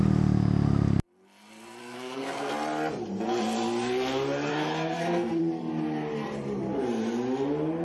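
A motorcycle engine running steadily cuts off abruptly about half a second in. Then a vehicle engine fades in and accelerates up through the gears: its pitch climbs and drops sharply at each shift, about four times, before it fades out.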